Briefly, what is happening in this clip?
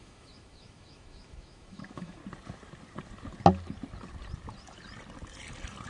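Carbonated cola glugging and fizzing as it drains from an upturned 2-litre plastic bottle into a 20-litre plastic water can, with sharp clicks and knocks from the plastic bottles being handled.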